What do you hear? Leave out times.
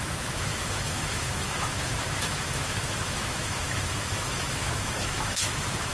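Light rain.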